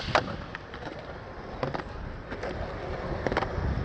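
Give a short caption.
Skateboard rolling on concrete, its wheels rumbling steadily, with sharp wooden clacks of the board striking the ground.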